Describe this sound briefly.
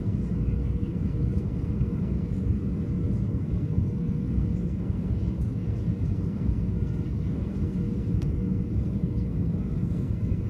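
Cabin noise of a Boeing 737-500 heard from a seat over the wing during its descent on approach to land: a steady rumble of its CFM56-3 turbofan engines and the airflow, with a steady hum riding on it.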